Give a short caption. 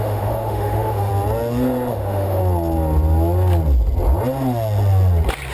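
Jet ski engine revving, its pitch swinging up and down as the throttle changes through hard turns.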